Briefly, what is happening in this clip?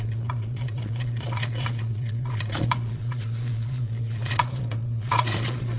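Scattered soft metallic clicks and light rattles of timing chain links being handled as the old Mercedes OM642 timing chain is drawn out over the sprockets, over a steady low hum.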